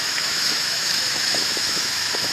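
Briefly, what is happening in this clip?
Wind rushing and buffeting the microphone of a moving scooter in street traffic, a steady rush with crackling gusts over the drone of vehicles.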